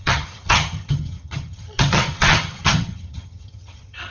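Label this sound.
popping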